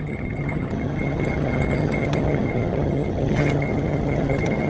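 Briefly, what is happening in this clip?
Mountain bike rolling downhill on a dirt trail: rushing wind on the helmet camera and tyres on dirt grow louder as the bike picks up speed.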